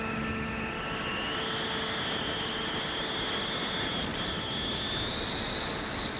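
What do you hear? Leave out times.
Electric motor and pusher propeller of a Bixler foam RC plane, heard from a camera on board in flight, with wind rushing past.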